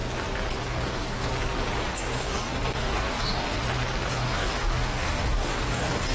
Sintra, trail towards Castelo dos Mouros - rain in the forest
heavy rain in the forest + birds. construction works sounds in the distance
Sintra, Portugal, 28 September 2013